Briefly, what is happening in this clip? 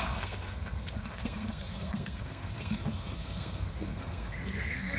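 Tropical forest ambience.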